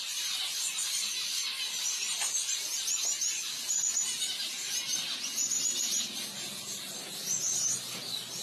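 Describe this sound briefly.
Many caged finches chirping: short, high calls that repeat in quick clusters, several birds overlapping.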